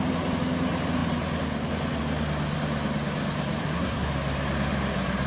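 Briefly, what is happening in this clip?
Scania R-series tractor unit's diesel engine running as it hauls a heavy lowboy trailer past at crawling speed.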